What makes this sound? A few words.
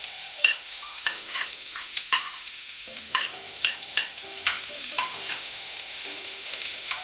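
frying food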